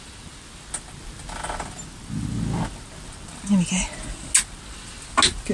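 Near-quiet room with a few faint, sharp clicks, the loudest about four and a half seconds in, and a brief low vocal murmur around the middle.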